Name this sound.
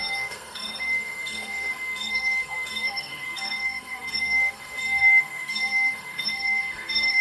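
level crossing bell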